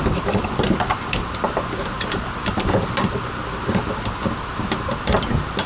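Hard plastic toy parts clicking and tapping irregularly as an action figure is handled and pressed onto the seat of a plastic toy motorcycle.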